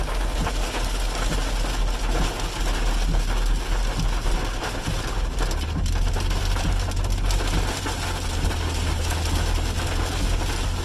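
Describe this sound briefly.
Inside a car driving in heavy rain: a steady low rumble of engine and tyres on the wet road under the hiss of rain on the windshield and roof.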